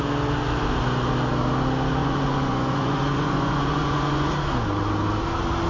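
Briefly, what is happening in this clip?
A racing Volkswagen Beetle's air-cooled flat-four engine heard from inside the car's cabin under hard acceleration.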